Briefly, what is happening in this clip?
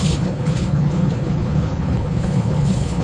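A steady low hum.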